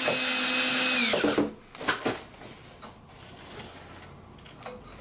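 Cordless drill/driver motor whining steadily as it drives a screw through a window-shade mounting bracket into the wooden window frame, stopping about one and a half seconds in. A few light clicks follow.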